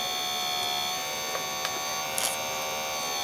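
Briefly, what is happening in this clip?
Hydraulic pump of a radio-controlled model hydraulic excavator running with a steady whine made of several tones. The pitch and mix of the whine shift a few times as the valves work the boom and bucket while it digs and lifts.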